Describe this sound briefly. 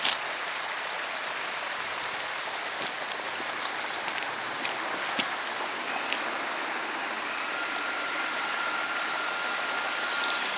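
Steady rush of water from a pond fountain with small waves lapping and wind on the microphone.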